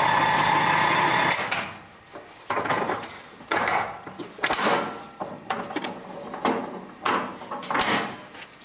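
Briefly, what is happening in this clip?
Wrought iron twisting machine running steadily as it twists a bundle of square iron bars into a basket shape.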